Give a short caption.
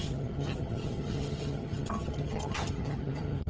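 Plastic spatula stirring and scraping chopped dried shrimp around a dry frying pan. The shrimp are being toasted without oil until dry and fragrant. It is a steady scratchy rustle with a few sharper scrapes and taps against the pan.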